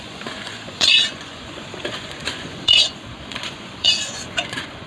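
Steel ladle scraping and clinking against a black iron kadai and a steel plate as fried beetroot and chillies are scooped out. Three sharp metal clinks come about a second apart, with lighter taps near the end.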